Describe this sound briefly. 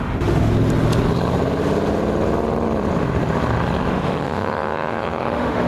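Porsche Panamera's engine accelerating away.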